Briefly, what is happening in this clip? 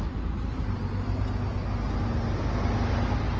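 Heavy truck on the move: engine running under road and tyre noise.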